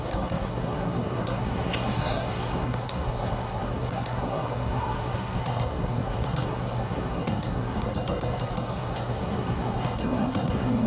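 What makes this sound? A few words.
mouse and keyboard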